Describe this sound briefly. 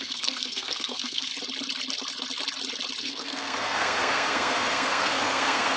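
Small mountain stream cascading over rock steps in a gully.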